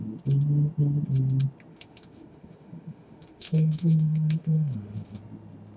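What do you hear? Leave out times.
Scattered light clicks and taps, with a low steady tone sounding in two stretches.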